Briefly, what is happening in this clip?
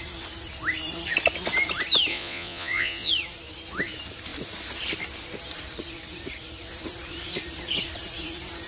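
Tropical rainforest ambience: a steady high-pitched insect drone.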